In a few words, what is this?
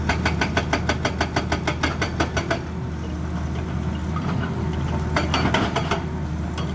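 excavator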